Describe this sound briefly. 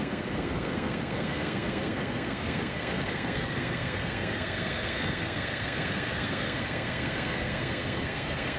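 Motorcycle engine running steadily while under way.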